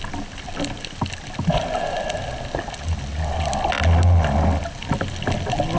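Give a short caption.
Underwater sound picked up through a waterproof camera housing.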